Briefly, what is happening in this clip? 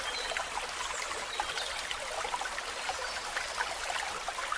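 A steady, even rushing hiss, like running water, with no breaks.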